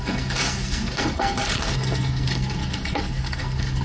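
Reverse vending machine taking in an aluminium drinks can: a steady low motor hum with light rattling and clatter as the can is drawn in, and one sharp click a little over three seconds in.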